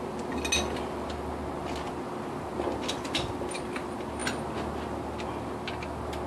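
Metal hand tools clinking: one sharp clank about half a second in, then scattered light metallic clicks as a wrench is fitted to bolts on the engine's lower block.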